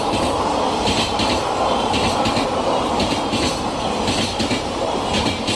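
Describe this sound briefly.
Container freight train hauled by a JR Freight EH500 electric locomotive passing close by: a steady loud rumble with a continuous clatter of wheels over the rail joints.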